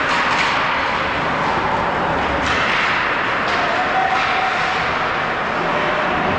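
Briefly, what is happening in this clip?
Ice hockey play in an indoor rink.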